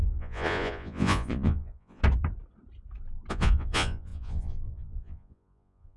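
A run of loud knocks, bangs and clatter, several sharp hits close together in the first four seconds, then quieter and briefly nearly silent.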